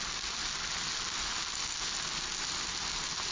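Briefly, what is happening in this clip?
Steady sizzling of liquid on a hot stone slab set over embers.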